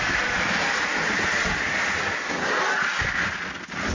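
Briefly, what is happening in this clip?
Plywood sheets being slid off a stack.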